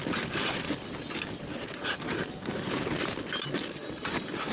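Irregular clicks, rattles and crackling as a small portable gas stove and its cartridge are handled.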